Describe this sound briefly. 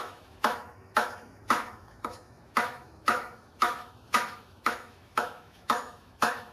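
Japanese adze chopping a notch into a wooden beam.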